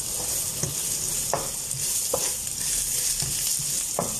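Diced carrots, onion and garlic sizzling in oil in a hot pan while being stirred, with a steady high hiss. A utensil knocks against the pan several times, sharpest about one and a half seconds in and near the end.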